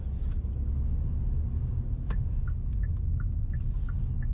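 Low, steady cabin rumble of a Hyundai Stargazer 1.5 IVT pulling away at low speed. About two seconds in there is a single click, followed by the turn-signal indicator ticking in an alternating tick-tock, about three ticks a second.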